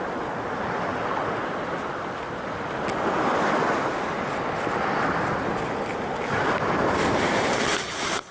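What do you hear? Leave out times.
Sea surf washing steadily on a sandy beach, swelling and easing, with wind on the microphone.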